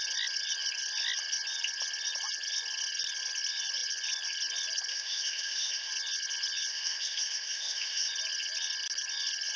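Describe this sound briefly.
Night chorus of frogs and insects calling: a steady, high-pitched trilling.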